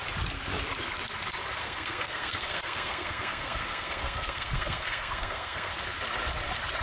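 Steady rush of stream water under a low, uneven rumble, with a few faint scattered clicks and taps.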